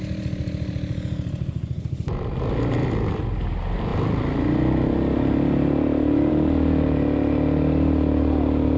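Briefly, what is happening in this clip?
125cc engine of a mini jeep running steadily on a dirt trail.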